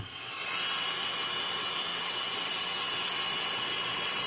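Small high-speed rotary drill with a very fine bit spinning up over about a second, then running steadily with a high whine as it drills a small hole in the lens's thin aluminium zoom arm.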